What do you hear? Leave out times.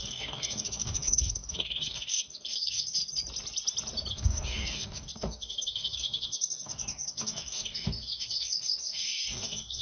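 European goldfinches twittering and singing: a fast, continuous run of chirps, buzzy notes and trills.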